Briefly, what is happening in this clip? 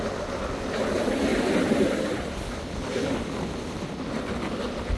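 Wind buffeting the phone's microphone while sliding downhill, with the hiss and scrape of edges on groomed snow.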